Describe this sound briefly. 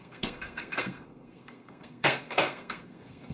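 A few knocks and clunks of kitchen items being handled.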